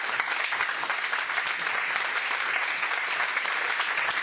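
Audience applauding, joined by the people at the panel table: dense, steady clapping.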